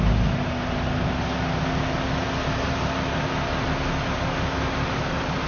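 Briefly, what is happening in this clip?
Four-wheel drive moving slowly along a dirt bush track.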